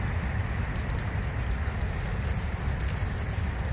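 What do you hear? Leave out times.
Outdoor field noise: a steady low rumble like wind on the microphone, with fine, continuous crackling like dry leaves and twigs being crushed as an RC crawler moves over them.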